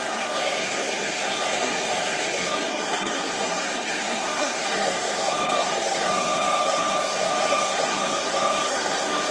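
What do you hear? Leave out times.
Handheld hair dryer running steadily, a constant motor whine over the rush of air, blowing wet white acrylic paint across a canvas.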